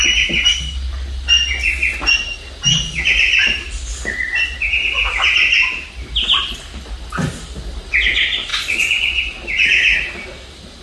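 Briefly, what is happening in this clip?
A flock of ducklings peeping: short, high chirps in quick clusters, several birds calling over one another.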